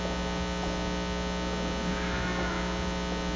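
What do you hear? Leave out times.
A steady electrical mains hum on the sound feed.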